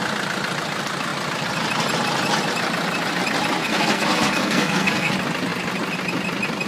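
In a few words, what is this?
engine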